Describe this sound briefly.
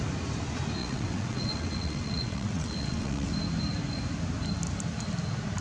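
Steady low rumble of background noise.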